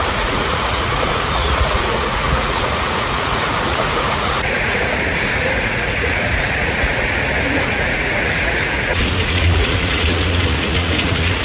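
Steady rush and trickle of water from a small waterfall and stream in a pond, with an even hiss that changes character abruptly twice.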